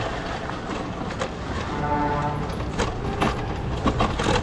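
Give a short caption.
Talaria electric dirt bike ridden over a rough dirt trail: tyres crunching over dirt and dry leaves, with many short knocks and rattles from the bike over bumps and a steady low rumble of wind on the microphone.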